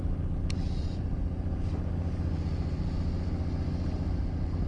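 Fishing boat's engine running steadily, a low even drone, with a brief click about half a second in.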